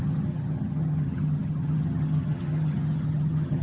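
Boat engine running steadily while the boat is under way: a loud, even low drone with a hiss of noise above it.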